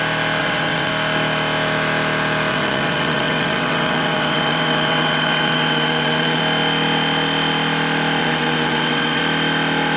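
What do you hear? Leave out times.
Corded electric jigsaw running steadily as its blade cuts straight through a thick wooden board: a continuous motor whine with the blade's rapid rat-a-tat chatter.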